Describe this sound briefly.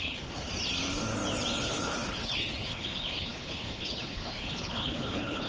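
Forest dawn chorus: many birds chirping and trilling at once in a dense, high-pitched, continuous wash.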